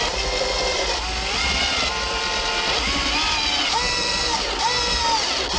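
Cordless drill/driver driving 4 mm screws into a wooden plate. Its motor whine runs steadily, shifting and dipping in pitch several times as the load changes.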